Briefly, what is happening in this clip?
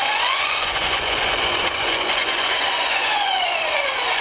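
Traxxas Slash VXL's Velineon brushless motor and drivetrain whining hard over a loud rushing noise, its pitch sliding up and down, while the truck lies upside down.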